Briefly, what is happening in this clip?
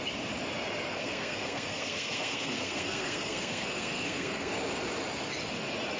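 Freight train of autorack cars rolling steadily past at close range: a continuous rumble and clatter of steel wheels on rail, with high, wavering squealing tones from the wheels.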